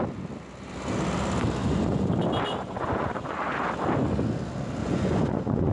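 Wind buffeting the microphone over the running engine and road noise of a moving truck, heard from its open cargo bed; the noise surges and eases unevenly.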